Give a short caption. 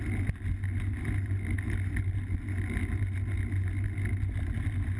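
Steady low rumble of wind buffeting and trail vibration on a bike-mounted GoPro as a cyclocross bike rides a dirt singletrail.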